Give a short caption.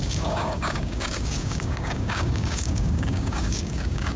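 Small knife scraping and trimming soil off the base of a freshly picked mushroom's stem, with gloved hands handling it: a run of faint, short, irregular scrapes and cuts.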